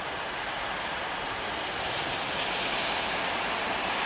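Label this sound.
jet airliner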